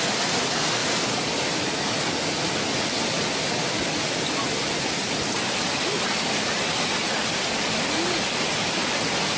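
Steady rush of a small forest stream cascading over rocks.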